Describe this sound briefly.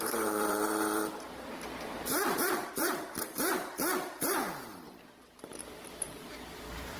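A dog barking and yelping in a quick series of short calls that fall in pitch.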